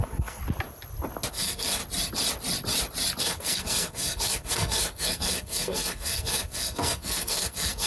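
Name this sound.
knife chopping wood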